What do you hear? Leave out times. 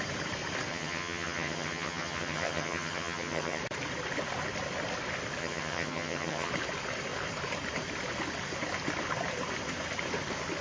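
Shallow rocky stream running steadily, water splashing down a small cascade between boulders into a pool.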